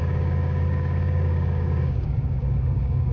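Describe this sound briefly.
1988 Ford Mustang (Foxbody) engine running, heard from inside the cabin while the car is driven.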